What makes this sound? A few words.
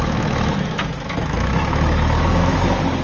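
backhoe loader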